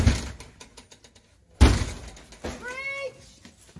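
Handheld police battering ram striking a house's front door twice, about two seconds apart, each a sharp bang with a short ringing tail, as the door is forced open. A high-pitched shout follows near the end.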